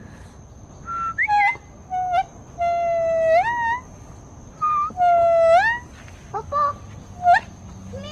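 A green leaf held against the lips and blown like a reed, sounding a run of clear, whistle-like notes. Short notes alternate with two long held ones, and each long note slides upward at its end.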